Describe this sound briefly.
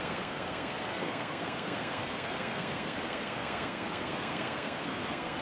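Steady rush of a waterfall and its cascading stream, a loud, even noise that does not change.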